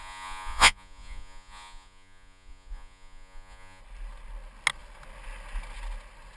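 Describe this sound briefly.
Muffled wind and trail rumble of a mountain bike riding fast down dirt singletrack, picked up by a GoPro camera.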